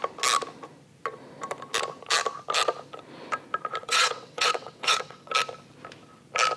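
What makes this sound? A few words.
ratcheting screwdriver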